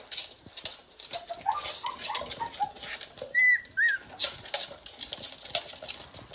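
Pembroke Welsh Corgi puppies whimpering softly, with their claws clicking and pattering on a hard floor. About three seconds in come two short, high squeals, the loudest sounds.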